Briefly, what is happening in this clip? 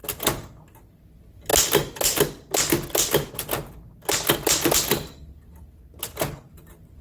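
Restored Oliver No. 5 typewriter being typed on.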